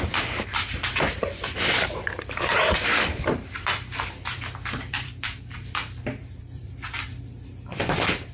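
A hand scratching and rubbing a large dog's coat, with short rustles and soft knocks as the dog shifts and nudges against the desk and chair, busiest in the first few seconds and again briefly near the end.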